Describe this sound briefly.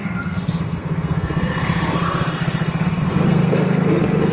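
Small motorcycle engine running steadily at low road speed, heard from the rider's seat.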